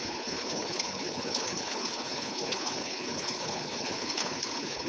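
Steady rain, a soft hiss with many small irregular taps of drops striking window glass.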